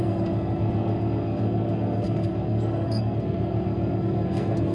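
Caterpillar motor grader's diesel engine running steadily as the machine travels along a dirt road, with a few brief high-pitched squeaks about three seconds in and near the end.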